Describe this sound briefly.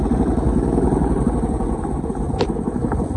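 Royal Enfield motorcycle engine running on the move with a rapid, even firing pulse.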